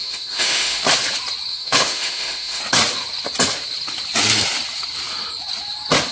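Sharp chopping strikes, about six at irregular intervals, as a blade cuts leafy branches for tree fodder. A steady high-pitched buzz of insects runs underneath.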